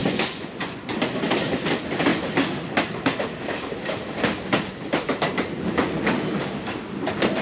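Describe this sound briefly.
Steel train wheels clattering over rail joints and points, with many sharp clicks over a continuous running rumble as the train rolls through a yard.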